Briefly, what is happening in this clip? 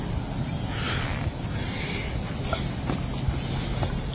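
Insects chirring steadily, with a few faint footsteps on weathered wooden railroad ties.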